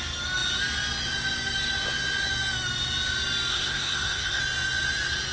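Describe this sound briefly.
Inductrix 200 quadcopter's motors and propellers whining in flight: a high-pitched whine whose pitch wavers up and down as the throttle changes.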